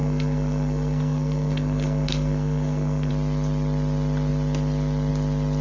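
Steady electrical mains hum on the recording, with a few faint soft clicks as the slime is worked by hand, the clearest about two seconds in.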